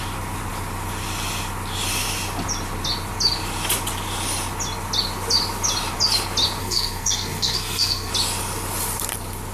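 Narrowboat engine running with a steady hum while a bird sings a run of short, falling chirps in the middle. Near the end, overhanging willow branches brush the cabin roof with a couple of sharp knocks.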